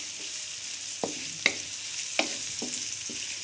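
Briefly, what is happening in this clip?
Sliced onion and garlic sizzling in hot oil in a pan, stirred with a wooden spatula that knocks and scrapes against the pan at irregular moments over a steady frying hiss.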